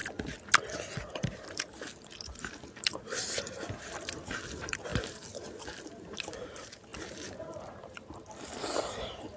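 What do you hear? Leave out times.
Close-up eating sounds: a person chewing mouthfuls of rice and pork curry with many short wet smacks and clicks, along with the fingers scraping and squishing rice on the plate.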